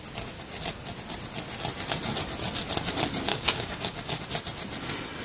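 Green Scotch-Brite pad scrubbing the rubber seal end of an evaporative cooler float valve, faint quick rubbing strokes that are loudest around the middle. The scrubbing takes calcium buildup and pitting off the valve's rubber sealing face.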